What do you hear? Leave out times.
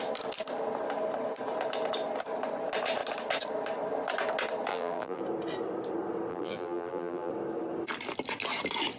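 Metal tongs clinking and scraping against the metal inner pot of an electric pressure cooker while lifting and pulling apart braised short ribs: many sharp clinks, with two brief louder scraping bursts.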